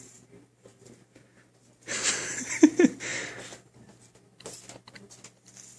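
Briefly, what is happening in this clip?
A person's breathy, wheezy breathing. It comes in soft bursts.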